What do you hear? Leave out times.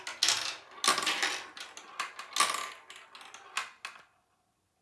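Small plastic balls rolling and clattering through a plastic snap-together marble run, rattling around its funnels, spiral and curved tracks.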